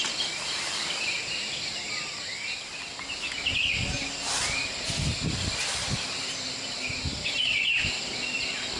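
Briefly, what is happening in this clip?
Songbirds chirping over and over in the open air, over a steady high-pitched whine.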